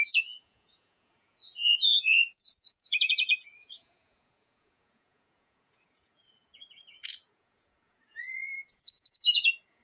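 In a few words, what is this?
flycatcher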